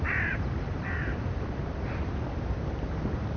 Soundscapes > Nature
Volga River
birds, field-recording, nature, river, Volga